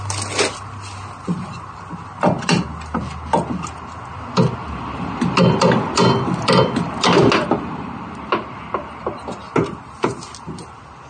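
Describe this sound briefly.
Scattered knocks, clanks and scrapes of a Honda CR-Z factory front strut being worked loose and pulled out of its steering knuckle and wheel well by hand.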